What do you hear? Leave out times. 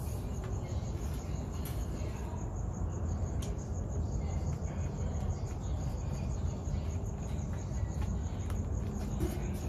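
Crickets chirping steadily in a continuous high trill over a low steady rumble.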